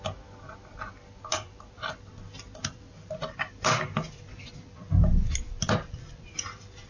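Light metallic clicks and taps of a watchmaker's screwdriver and tweezers working on a brass watch movement in its holder, scattered and irregular, with a dull knock about five seconds in.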